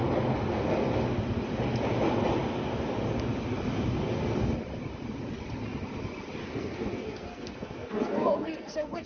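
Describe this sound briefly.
London Underground Piccadilly line train (1973 Stock) pulling out of the platform: the traction motors whine, rising in pitch as it accelerates, over the running noise of wheels on rail.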